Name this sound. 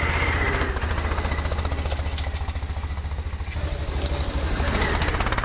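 ATV engine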